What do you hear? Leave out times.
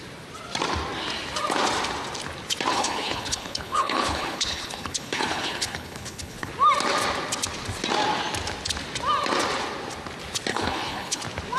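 A long tennis rally on an indoor court: the ball struck back and forth.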